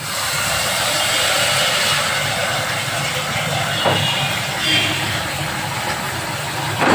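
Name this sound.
gas burner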